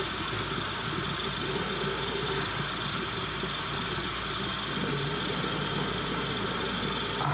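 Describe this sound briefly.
A steady background hum and hiss, even in level throughout.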